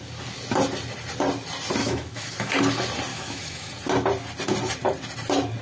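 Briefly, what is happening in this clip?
Long metal spoon knocking and scraping against the sides of a metal kadai while stirring thick semolina halwa.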